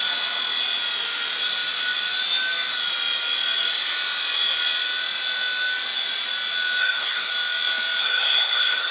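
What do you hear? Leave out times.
Small battery-powered RC copter in flight, its electric motors and rotors giving a steady high-pitched buzzing whine whose pitch wavers slightly with throttle.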